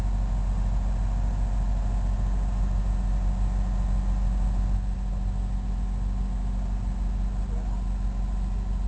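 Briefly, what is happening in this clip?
Military landing craft's engines running steadily at low power, holding the beached boat against the bank.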